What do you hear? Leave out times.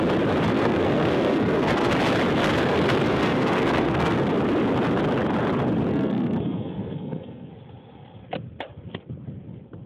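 Wind buffeting the microphone during a fast downhill bicycle ride, a loud steady rush.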